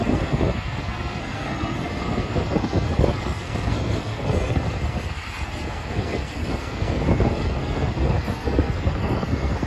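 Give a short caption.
Freight train's double-stack container cars rolling past: a steady rumble of steel wheels on the rails, with occasional sharper knocks.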